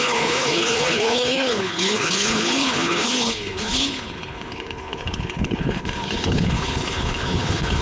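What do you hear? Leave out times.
Small two-stroke petrol engine of a Losi 5ive-T large-scale RC truck revving up and down in quick bursts.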